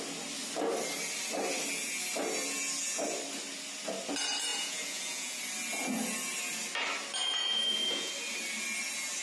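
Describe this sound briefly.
Metal knocks and clanks from a hydraulic press pushing the crank pin out of a motorcycle crankshaft half.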